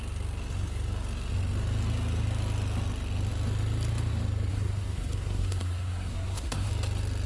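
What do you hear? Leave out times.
Polaris six-wheeler ATV engine running at a steady low drone while driving through brush, heard close up from the handlebars.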